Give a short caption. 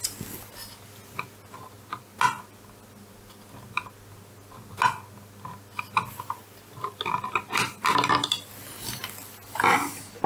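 Scattered clicks and clinks of small hard plastic parts being handled and set down on a desk.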